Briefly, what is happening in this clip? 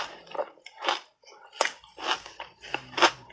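Crunchy shaved ice dusted in heavy matcha powder being bitten and chewed close to a clip-on microphone: sharp, irregular crunches.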